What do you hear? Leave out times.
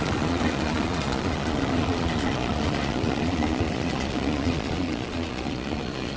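Punni Grain Cruiser combine harvester running steadily while its unloading auger empties wheat into a trolley: a continuous dense engine and machinery noise.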